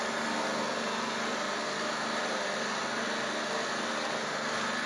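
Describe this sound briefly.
Electric stand mixer's motor running steadily with a constant hum.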